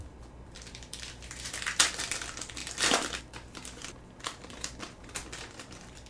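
Foil trading-card pack wrapper crinkling as it is opened and the cards are pulled out. It is loudest about one and a half and two and a half seconds in, then thins to scattered crinkles.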